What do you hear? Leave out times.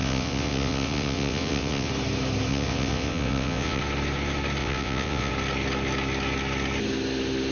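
Wheat threshing machine running steadily: a constant mechanical hum with a fast low throb.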